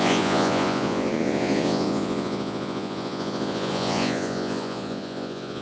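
Small motorcycle engine running at low speed as the bike rolls along, a rapid, even putter.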